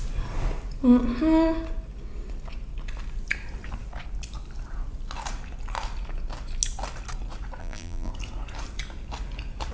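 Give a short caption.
Close-miked chewing of Korean short ribs (galbi) with rice, with many short wet mouth clicks.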